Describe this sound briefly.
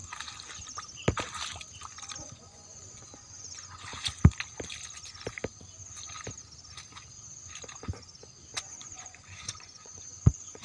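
Footsteps on a wet, muddy dirt path through grass: a few scattered soft thuds and clicks over a faint, steady, high-pitched chirring in the background.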